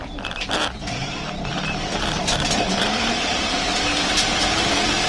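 Jeep Grand Cherokee rally car heard from inside the cabin, its engine revving up under hard acceleration and then held at high revs, with road and tyre noise rising alongside. There is a sharp knock about half a second in.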